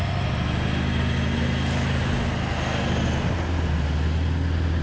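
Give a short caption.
Boat engine running at low speed, a steady low hum.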